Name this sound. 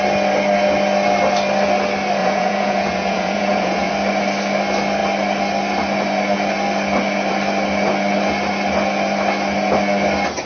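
appliance motor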